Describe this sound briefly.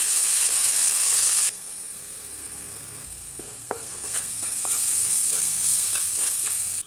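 Seeds and chopped tomatoes frying in hot oil in a metal pan, sizzling, while a metal spoon stirs and scrapes the pan.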